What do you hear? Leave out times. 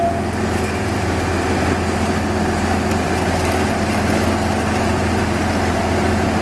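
Heavy construction machinery engines from a concrete boom pump and screeding machines, running steadily in a continuous low drone.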